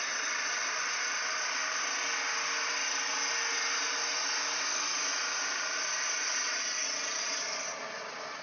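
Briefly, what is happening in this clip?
Homemade table saw running.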